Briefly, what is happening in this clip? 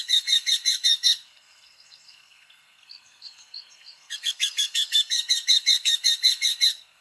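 Woodpecker calling.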